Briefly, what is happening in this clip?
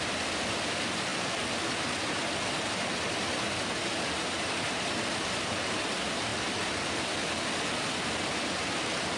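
Fast mountain creek rushing and cascading over boulders in small falls: a steady rush of whitewater with no change throughout.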